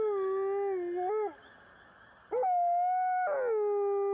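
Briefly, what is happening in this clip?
Alaskan Malamute howling, about six long drawn-out howls in a row, each dropping in pitch as it goes, in answer to a passing ambulance's siren.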